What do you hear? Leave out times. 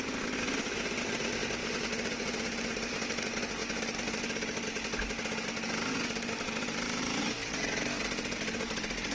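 Dirt bike engine running while being ridden along a woods trail, its pitch rising and falling with the throttle.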